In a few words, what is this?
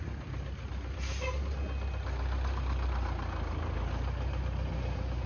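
truck engine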